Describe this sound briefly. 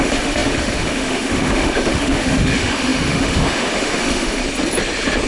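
Mountain bike riding over rough dirt and rock: steady rolling and rattling of the bike, with frequent knocks as the wheels hit bumps.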